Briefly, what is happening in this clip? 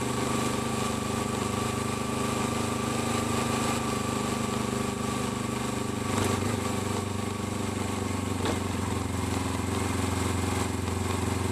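Kawasaki Ninja 300's parallel-twin engine running steadily as the motorcycle is ridden.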